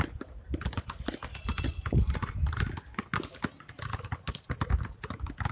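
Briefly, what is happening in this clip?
Several basketballs being dribbled at once on asphalt: a dense, irregular patter of overlapping bounces.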